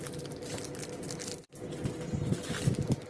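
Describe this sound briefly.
Chocolate-bar wrappers crinkling and tearing as a Cadbury Dairy Milk Silk bar is unwrapped from its plastic outer wrapper and inner foil, a rapid irregular crackle over a faint steady hum.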